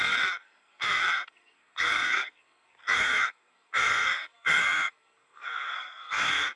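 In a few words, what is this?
crow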